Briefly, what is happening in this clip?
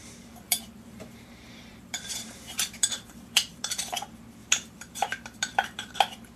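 Thin metal pick scraping and clicking irregularly against the inside of an old oil-furnace filter canister as the clogged, disintegrated felt filter element is prised out in chunks.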